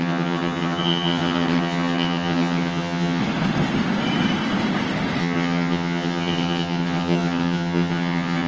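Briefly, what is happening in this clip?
Container freight train of flat wagons rolling steadily past: a continuous rumble of wheels on rail.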